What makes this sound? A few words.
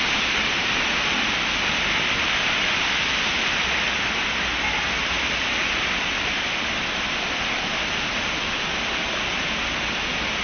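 fountain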